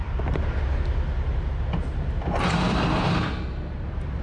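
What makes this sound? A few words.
chain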